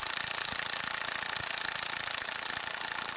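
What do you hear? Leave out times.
Onevan 3100 Nm brushless cordless impact wrench, on its 4 Ah battery, hammering continuously in rapid blows on a seized, rusted wheel-hub nut that is very hard to break loose.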